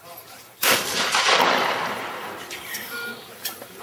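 A single trap shotgun shot about half a second in, sharp and loud, followed by a noisy wash with voices that fades over about two seconds; a smaller crack comes near the end.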